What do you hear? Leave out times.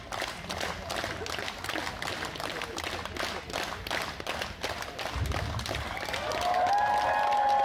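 Audience clapping steadily.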